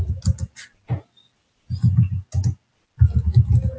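Computer keyboard keys being typed in about four short bursts of clicks, with brief pauses between them.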